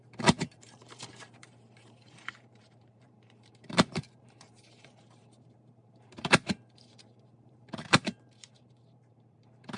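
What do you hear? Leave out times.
Handheld border punch snapping down through white cardstock.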